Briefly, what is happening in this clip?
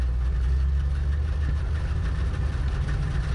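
Side-loader log truck's engine idling steadily.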